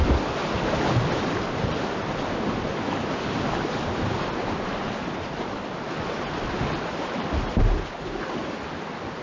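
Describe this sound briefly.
River rapid rushing around a kayak, a steady roar of white water that slowly fades as the boat moves onto smoother flowing water.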